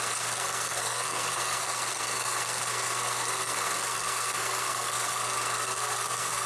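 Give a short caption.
Film projector running with a steady whirr and hiss and a constant low hum.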